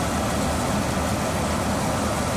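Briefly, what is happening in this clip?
A tractor engine and the pulley-driven threshing machine it powers, running steadily at work.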